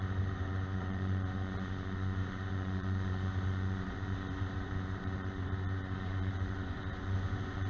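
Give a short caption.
Bass boat's outboard motor running steadily at cruising speed with the boat under way.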